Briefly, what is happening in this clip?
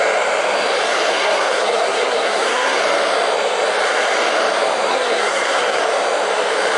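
Handheld hair dryer running steadily on its hot setting, a continuous rush of air over a faint low motor hum, swelling a little now and then.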